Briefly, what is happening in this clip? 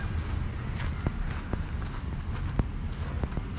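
Steady low rumble of wind on the microphone.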